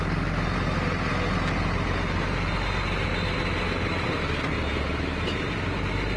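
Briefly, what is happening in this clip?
Hino tronton dump truck's diesel engine running steadily at low revs as the heavy truck creeps and turns at walking pace.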